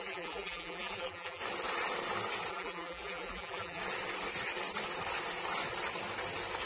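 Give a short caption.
Chicken pieces sizzling steadily in hot oil in a frying pan while being stirred with a silicone spatula, with a few sharp clicks.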